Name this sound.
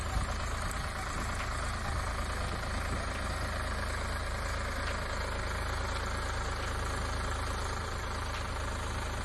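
tractor engine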